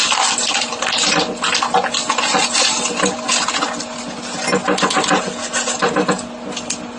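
Plastic bag of brown sugar crinkling and rustling as gloved hands handle and open it: irregular crackles and clicks, busiest at the start and sparser later.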